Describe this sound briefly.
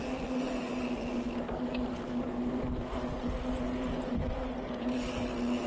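Mountain bike rolling along a paved path: wind rushing over the action camera's microphone and tyre noise.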